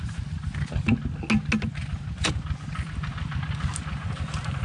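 A hand tool knocks against hard, dry, cracked clay soil, giving about five sharp knocks in the first four seconds, two of them loud, over a steady low rumble.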